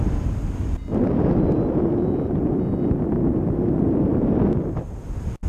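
Wind rushing and buffeting over the camera microphone of a paraglider in flight, with a few faint, short high beeps of a flight variometer in the middle. The sound cuts out for a moment near the end.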